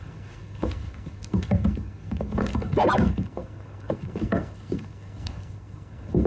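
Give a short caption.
Two cats play-fighting on a wooden floor.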